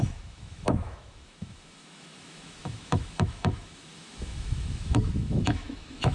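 Steel claw hammer driving nails into 2x4 wall framing lumber: an uneven series of about eight sharp blows, with a quick run of three about three seconds in.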